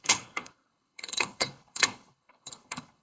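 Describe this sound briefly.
A wrench tightening a brake caliper mounting bolt.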